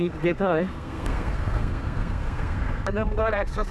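Wind and road noise from a motorcycle riding at highway speed, a steady low rush, with the rider's voice over it in the first second and again near the end.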